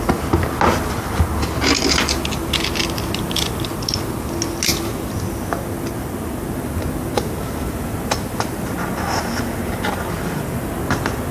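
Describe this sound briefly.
Cardboard retail box being handled and turned over on a wooden table: scattered taps, light scrapes and a few sharp clicks of fingers and box edges.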